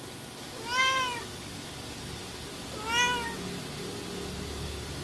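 Young tuxedo kitten meowing twice, about two seconds apart, each meow rising and then falling in pitch. The meows are aimed at a person for attention.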